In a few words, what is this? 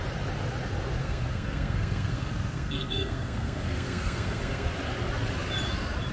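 street traffic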